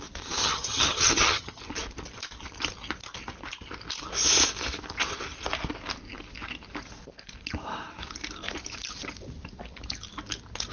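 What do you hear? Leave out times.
Close-miked eating of snow crab: crab leg meat being worked out of the shell and eaten, with wet chewing and biting sounds and scraping against the shell, in several loud bursts.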